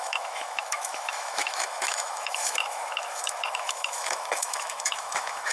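Dry twigs and brush crackling and snapping as they are handled and piled over a hidden ammo box, in many small irregular clicks over a faint steady hiss.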